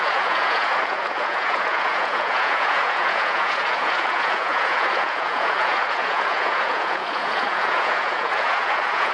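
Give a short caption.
An ATV on the move: a steady, even noise of riding with no distinct engine note and no changes.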